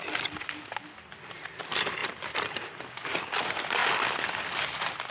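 Dry forest leaf litter rustling and crackling in irregular small snaps, with a louder crunch about three and a half seconds in.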